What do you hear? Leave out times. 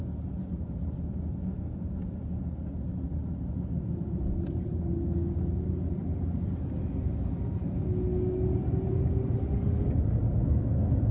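Airbus A350-900's Rolls-Royce Trent XWB turbofan engines spooling up to takeoff thrust, heard inside the cabin.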